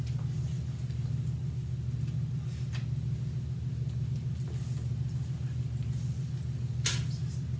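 Steady low hum of room tone, with a few faint clicks and rustles and a sharper click about six and a half seconds in.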